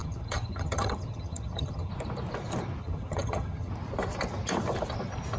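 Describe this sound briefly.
Hands and tools working on a Lawn-Boy mower's engine.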